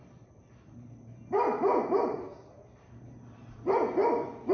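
Great Pyrenees guard dogs barking in short runs: about three barks in quick succession one and a half seconds in, then more barks near the end. Warning barks, the dogs chasing off a disturbance from the balcony.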